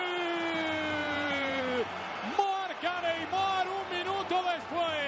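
A Spanish football commentator's long drawn-out goal cry, one held note sliding down in pitch and breaking off about one and a half seconds in. About two and a half seconds in it gives way to rapid spoken commentary.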